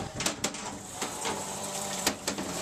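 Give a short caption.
Water sloshing and splashing in a boat's livewell as bass are handled out of it by hand, with sharp knocks on the aluminum boat and a low hum that comes and goes.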